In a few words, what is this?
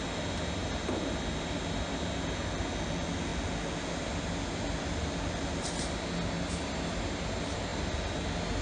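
motor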